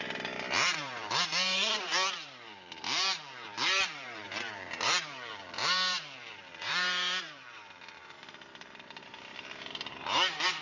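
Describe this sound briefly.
Losi 5T 1/5-scale RC truck's gasoline two-stroke engine being run hard, its pitch rising and falling in repeated throttle bursts with drops back toward idle between them.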